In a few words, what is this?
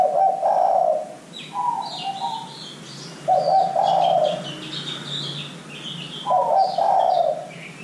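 dove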